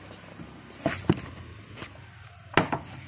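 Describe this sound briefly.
An open book being handled close to the microphone, lifted up and set back down: scattered clicks, knocks and paper rustles.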